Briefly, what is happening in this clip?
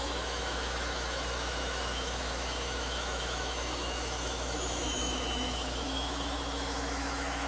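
Bandsaw running and cutting along a traced outline in thick wood stock, a steady whine over the noise of the blade in the wood.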